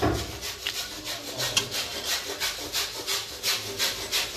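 A spatula scraping around a cooking pan in quick, even strokes, about three a second, stirring plum pickle as it simmers.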